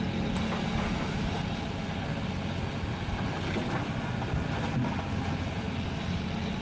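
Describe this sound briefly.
Diesel engine of heavy earthmoving equipment running steadily under load.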